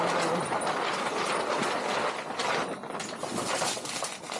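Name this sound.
fabric rustling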